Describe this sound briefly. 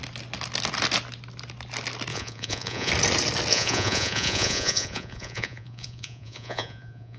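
Candy corn and candy pumpkins poured from a crinkling plastic bag into a glass jar, the candies pattering against the glass.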